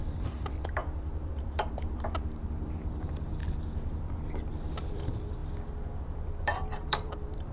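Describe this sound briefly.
A person eating: chewing.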